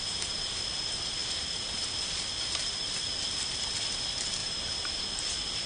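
Insects trilling in a steady, unbroken high-pitched chorus, with a few faint ticks from leaf litter and twigs.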